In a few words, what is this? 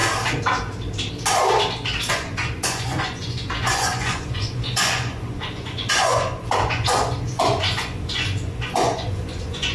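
ladle and wok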